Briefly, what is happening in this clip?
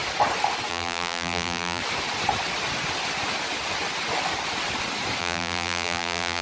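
Cyclone storm noise: a steady rush of wind, rain and rough sea.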